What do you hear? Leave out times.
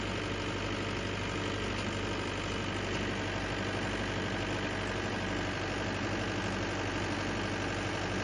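Diesel engine of a Mahindra 25 kVA generator set running steadily under load from a water load bank, with a constant low hum.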